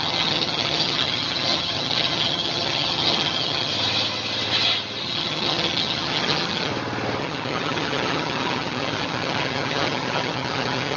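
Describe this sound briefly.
Engine-driven circular saw of a mobile sawmill ripping acacia timber into beams, with the engine running steadily underneath.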